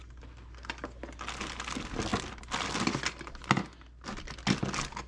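Plastic bag full of small plastic toy figures crinkling and rustling as it is picked up and handled, the toys clicking inside, with two louder knocks about three and a half and four and a half seconds in.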